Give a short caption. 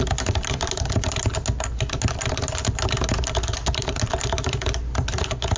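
Continuous typing on a Leopold FC660C keyboard with Topre switches: a dense, steady stream of keystrokes, pausing briefly a couple of times.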